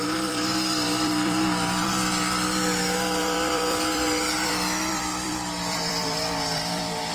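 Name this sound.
tractor engine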